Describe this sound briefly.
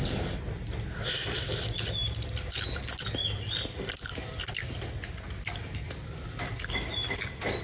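Crunching of crisp-skinned grilled fish.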